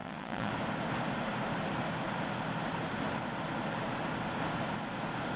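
Steady vehicle engine noise with an even hiss over it, stepping up in level about half a second in and then holding steady.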